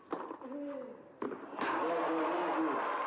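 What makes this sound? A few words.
tennis rally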